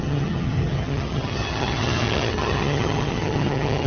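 Steady vehicle rumble with hiss. The low rumble is heavy for the first second or so, then eases, and a brighter, even hiss carries on.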